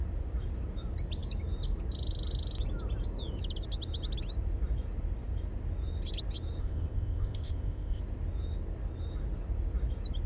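European goldfinch singing in several bursts of quick, high twittering with a short buzzy note, over a steady low rumble.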